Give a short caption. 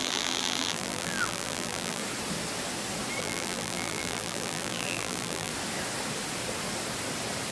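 Steady rush of a small stream and waterfall flowing over rocks and a low weir.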